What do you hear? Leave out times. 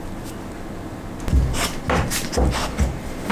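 Golden retriever nosing and mouthing at a closed fist that hides a dog biscuit: a few faint clicks.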